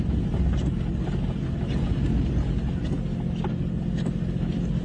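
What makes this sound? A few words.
motor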